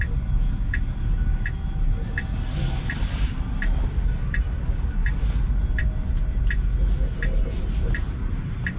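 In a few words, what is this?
turn signal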